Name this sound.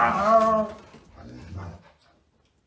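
dog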